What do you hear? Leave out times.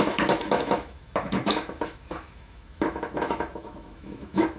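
Homemade wooden frame clamps being handled and set down on a workbench: irregular knocks and clatter of wood on wood and on the bench top, with the rattle of the bolted hinged arms.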